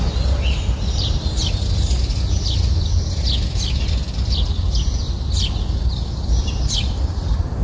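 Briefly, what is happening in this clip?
Garden ambience.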